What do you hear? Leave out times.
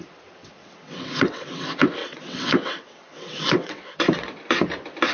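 Chef's knife slicing through a peeled raw potato and knocking down onto a wooden cutting board, cutting fries.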